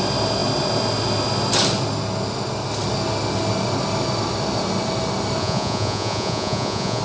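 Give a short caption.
Motor-generator set of a 1971 Flohr Otis DC gearless lift running with a steady hum and whine.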